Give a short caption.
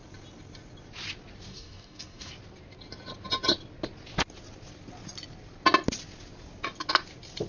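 Metal parts of an overlock sewing machine being handled on a workbench: scattered clinks and knocks from a screwdriver, screws and the aluminium base tray.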